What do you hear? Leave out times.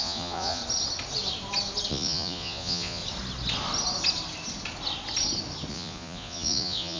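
Small birds chirping over and over in a busy, high-pitched twitter, with a few faint knocks among them.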